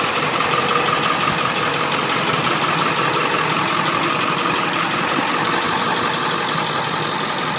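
Ford F-350's 7.3-litre Powerstroke turbo-diesel V8 idling steadily.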